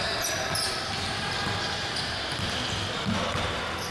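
Basketball bouncing on a hardwood gym court, with two heavier thumps about three seconds in.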